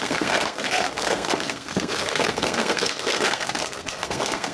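Latex 260 modelling balloons rubbing against each other and against the hands as leg bubbles are twisted into a balloon bunny: a dense, irregular run of short scrapes and rubs.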